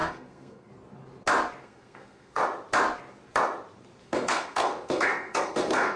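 Slow clap by a small group: single hand claps about a second apart, then more hands join and the clapping quickens to a few claps a second from about four seconds in, each clap with a short echo.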